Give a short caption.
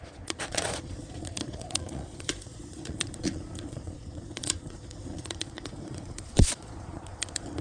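Footsteps crunching in snow.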